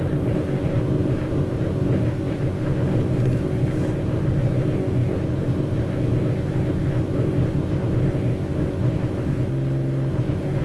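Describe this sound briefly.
Beechcraft Bonanza F33's six-cylinder piston engine and propeller running steadily at high power in the climb just after takeoff, an even drone with a strong low hum.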